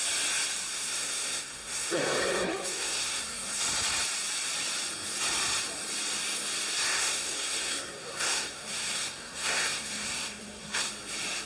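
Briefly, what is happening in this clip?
Steam locomotive moving past at walking pace with a loud, steady hiss of escaping steam.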